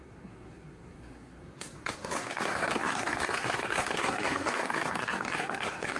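A crowd of people clapping, breaking out about one and a half seconds in after a low murmur and keeping up steadily, as applause for the national flag being hoisted.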